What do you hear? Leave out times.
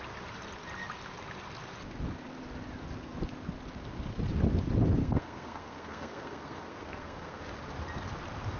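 Garden-scale model steam locomotive running on track.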